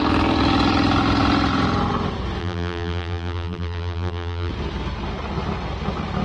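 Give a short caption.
Vincent 1000cc V-twin engine with an open straight-through exhaust, heard from the rider's seat while under way.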